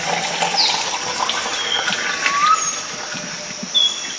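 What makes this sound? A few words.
birds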